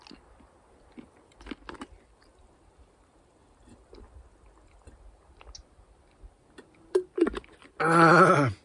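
A person's faint chewing and small mouth clicks, then about eight seconds in a loud voiced hum lasting about a second.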